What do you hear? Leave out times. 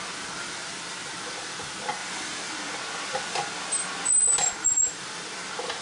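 Clicks and knocks of the plastic end cover of a Kenmore Ultra Stitch 12 sewing machine being handled and fitted by hand.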